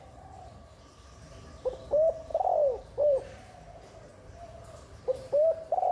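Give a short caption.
Caged hen spotted dove cooing.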